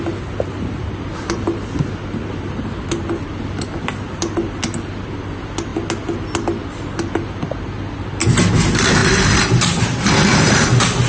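Keypad buttons on a computerised roll-to-sheet cutting machine clicking one at a time over a low steady hum. About eight and a half seconds in, the machine starts and runs loudly, feeding bubble wrap through and shear-cutting it into sheets.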